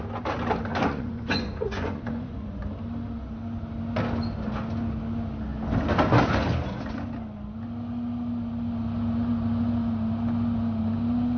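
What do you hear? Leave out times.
Diesel engine of a John Deere backhoe running steadily, its pitch sagging briefly a few times under hydraulic load. Over it come metal clanks, bangs and scraping as its grapple lifts and wrenches the boom of a Timbco machine being dismantled.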